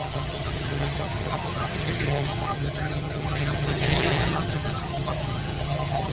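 Men talking in an outdoor crowd over a steady low rumble. The rumble grows louder, with a hiss, about three and a half seconds in and eases near the end.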